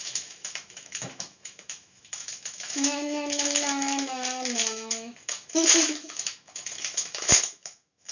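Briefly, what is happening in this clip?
Plastic bag of small foam beads crinkling as it is squeezed and shaken, the beads rattling against the plastic in rapid crackly runs with short pauses.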